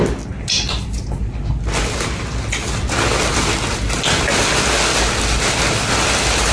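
Crinkling and rustling of something crisp being handled by hand, after a few sharp clicks about half a second and half a second in; the crinkling begins about one and a half seconds in and goes on with a few louder crackles.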